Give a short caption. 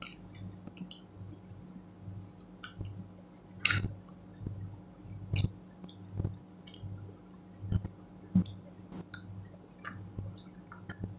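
Close-miked chewing and wet mouth smacks from a person eating with her fingers.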